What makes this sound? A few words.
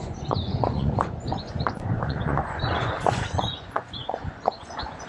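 horse hooves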